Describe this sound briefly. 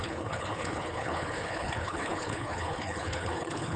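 Electric stainless-steel meat grinder running steadily under load, its motor and auger mincing raw meat through the cutting plate.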